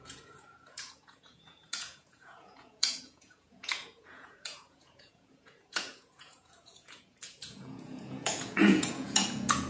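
Metal forks clicking and scraping on plates as soft, syrupy rasgulla and gulab jamun are picked up, in sharp clicks every second or so. About seven seconds in, a louder, steadier sound with low held tones comes in under the clicks.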